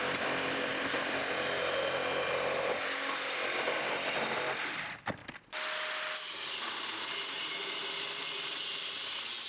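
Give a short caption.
Power tools cutting steel square tube: a reciprocating saw with a metal-cutting blade and a cutoff disc, in several separate takes.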